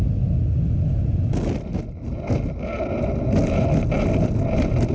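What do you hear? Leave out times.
Onboard sound of a Freewing A-10 RC jet's twin electric ducted fans and rushing air as it comes in to land.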